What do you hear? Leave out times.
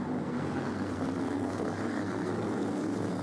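A pack of BriSCA F1 stock cars' V8 engines running hard on the oval: a steady, loud, massed engine drone whose pitch keeps rising and falling as the cars accelerate along the straights and lift for the bends.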